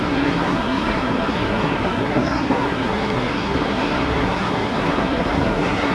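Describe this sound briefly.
Jet airliner engine noise.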